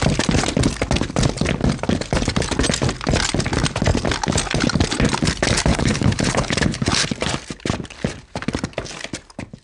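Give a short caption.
Sped-up handling and footstep noise from pitching a backpacking tent on a concrete floor.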